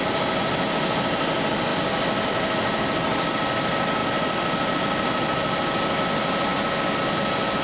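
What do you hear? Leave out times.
Helicopter in steady cruising flight, heard from inside the cabin: an even engine and rotor noise with several steady whining tones over it, unchanging throughout.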